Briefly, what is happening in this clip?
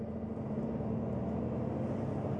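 Neoplan N 4416 Centroliner city bus heard from inside the cabin while driving.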